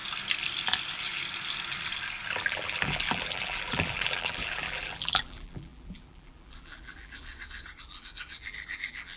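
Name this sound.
toothbrush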